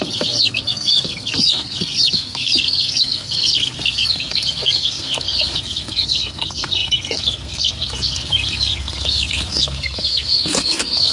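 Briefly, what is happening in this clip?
A crowd of baby chicks peeping continuously, many short high chirps overlapping.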